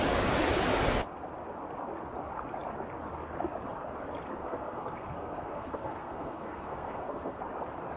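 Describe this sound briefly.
Steady rushing water, edited in blocks.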